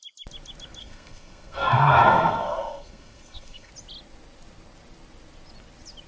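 A man lets out a loud, drawn-out sigh about one and a half seconds in, lasting about a second, and another low vocal sound starts near the end. A bird chirps in quick, even repeats at the start and again near the end.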